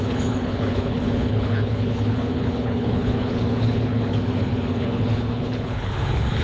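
An engine running steadily with a low hum, its tone shifting about six seconds in.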